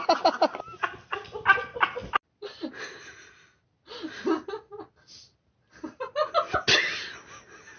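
People laughing: a run of laughter at the start, then shorter fits of giggling broken by pauses.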